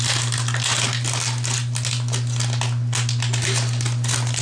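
Foil wrapper of a trading-card pack crinkling as gloved hands open and handle it, a quick irregular crackle that is densest in the first second. A steady low electrical hum runs underneath.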